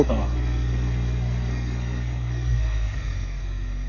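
A motor vehicle engine running nearby: a steady low rumble that swells briefly about three seconds in.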